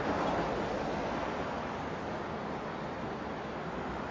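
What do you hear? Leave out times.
Train running on rails: a continuous rumble and rush that swells and eases several times.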